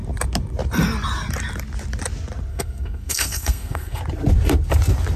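Freightliner semi truck's diesel engine idling as a steady low rumble inside the cab, with keys jingling and a few clicks and knocks of handling; the loudest knock comes about four and a half seconds in.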